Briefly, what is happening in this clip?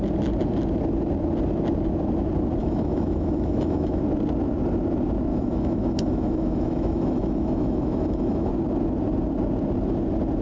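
Steady in-cabin drone of a Mazda RX-8 cruising at expressway speed: its rotary engine and tyre noise on the asphalt, holding an even pitch and level throughout.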